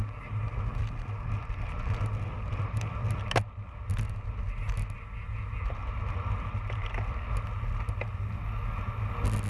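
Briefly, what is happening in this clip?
Wind rushing over a handlebar-mounted action camera's microphone as a road bike races in a pack at about 20 to 25 mph, a loud, steady low rumble. A few sharp knocks cut through it.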